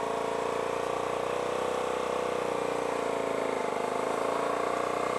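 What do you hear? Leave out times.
Hyosung GT125R's 125 cc V-twin engine running as the motorcycle rides off, its pitch rising and falling with the throttle.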